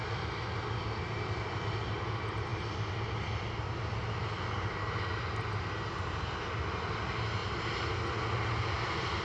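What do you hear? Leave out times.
Jet engines of a Japan Airlines Boeing 737 running as the airliner rolls along the runway.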